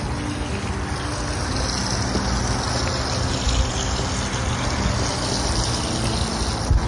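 Water trickling in a backyard column fountain, splashing down into its pebble-filled basin, over a low rumble like wind on the microphone; a sharp low thump near the end.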